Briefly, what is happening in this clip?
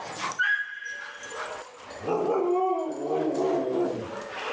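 Several dogs barking in rough play, sharp barks in quick succession.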